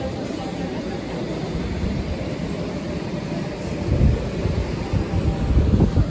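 Large-store ambience: a steady hum and murmur of ventilation and distant shoppers. Over the last two seconds, low rumbling buffets hit the microphone.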